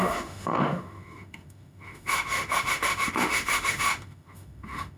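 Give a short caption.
Kitchen knife knocking on a wooden cutting board, a handful of separate sharp knocks spread over the stretch.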